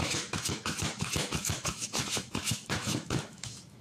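A deck of cards being shuffled by hand: a quick, irregular run of soft card flicks and slaps that stops shortly before the end.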